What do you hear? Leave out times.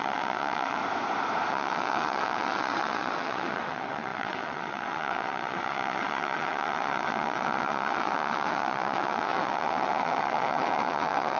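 Steady motorway traffic noise from the M48 and the Severn Bridge, a continuous rush of passing vehicles that swells and eases slightly.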